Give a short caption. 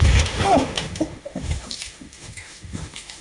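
Four-week-old puppies playing on a tile floor: claws clicking and scuffing, chewing and mouthing noises as they gnaw on each other, and a few short squeaky whimpers.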